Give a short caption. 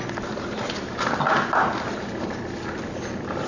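English bulldog puppies' claws and paws tapping and scuffling on a tile floor as they play, in scattered irregular clicks.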